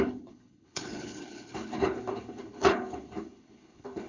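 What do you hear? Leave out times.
Dry husks being handled, dropped and shuffled in a rusty sheet-metal box stove, with a series of sharp knocks and rattles against the metal.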